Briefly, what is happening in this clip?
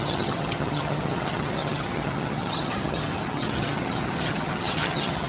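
Small birds chirping in short, repeated calls over a steady outdoor background hum, with the footsteps of someone walking on pavement.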